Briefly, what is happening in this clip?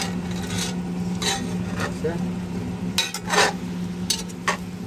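Chicken pieces sizzling in a stainless steel pot with garlic and onion while a metal spoon stirs them, with irregular scrapes and clinks of the spoon against the pot. A steady low hum runs underneath.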